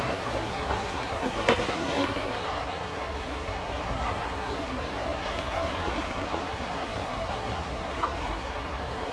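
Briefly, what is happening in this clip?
Choppy inlet water washing and splashing over shoreline rocks, with wind buffeting the microphone as a steady low rumble.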